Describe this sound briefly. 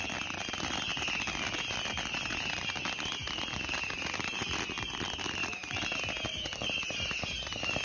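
Consumer fireworks going off together: a continuous high-pitched whistle that warbles in quick falling sweeps, over dense crackling from spark fountains.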